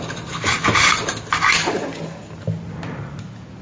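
Light clicks and clinks of a multimeter test probe and a small circuit board being handled on a workbench, a few sharp ticks in the first two seconds.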